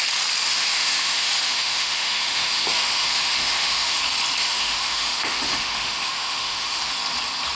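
Sliced red onions sizzling in a hot frying pan as chicken stock is poured over them and a wooden spoon stirs them: a steady hiss that eases slowly as the liquid starts to cook down, with a couple of faint knocks of the spoon.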